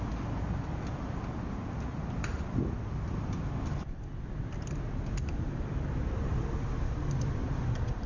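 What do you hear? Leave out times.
Steady road traffic on a busy city street: the rumble of passing cars and engines, with a few light clicks and taps over it.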